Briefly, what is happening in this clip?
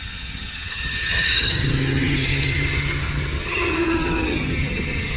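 Quarter-scale RC Piper PA-18 floatplane's geared Hacker A40 electric motor and three-blade propeller droning in flight.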